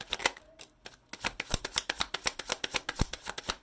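A deck of tarot cards being shuffled by hand: a rapid run of card clicks and flicks, with a short lull about a second in before it picks up again.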